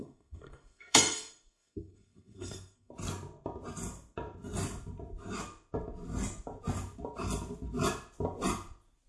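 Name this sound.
hand plane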